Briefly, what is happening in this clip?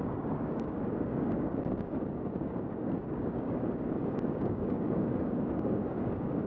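Steady wind rush and motorcycle road noise on a helmet-mounted camera while a Kawasaki KLR650 cruises at road speed on a wet road.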